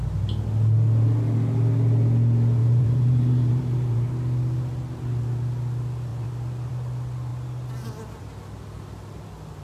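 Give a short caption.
A man's low, steady hum held on one long out-breath as qigong toning into the heart.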